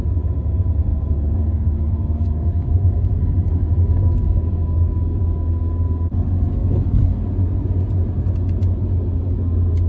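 A Hyundai i20 driving at low speed up a slope, heard from inside the cabin: a steady low rumble of engine and tyres with a faint thin whine above it.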